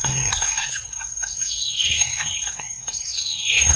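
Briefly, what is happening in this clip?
Bittern chicks begging at the nest.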